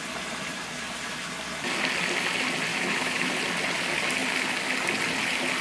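Tap water pouring from a floor-standing bath filler into a freestanding bathtub full of bubble-bath foam, a steady running splash that gets louder about two seconds in.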